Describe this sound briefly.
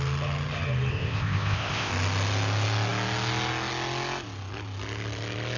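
A racing vehicle's engine accelerating hard.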